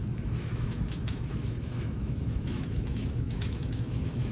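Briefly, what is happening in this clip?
Silicone heart-shaped pop-it fidget being pressed with the fingers, its bubbles popping as clusters of small, sharp, high clicks.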